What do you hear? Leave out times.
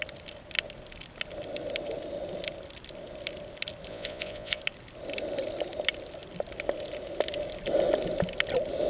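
Muffled underwater sound heard through a camera's waterproof housing while snorkelling.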